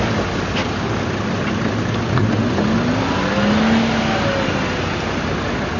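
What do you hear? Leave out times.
Off-road 4x4 engines running at idle, a steady low hum over a continuous outdoor noise, with a few brief rises and falls in pitch.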